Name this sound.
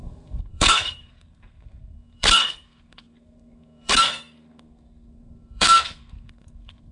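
rifle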